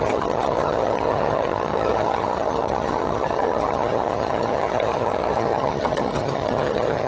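Ride-on 1-inch scale miniature train running along its track: a steady mechanical clatter of the locomotive and the cars' wheels on the rails, with scattered small clicks.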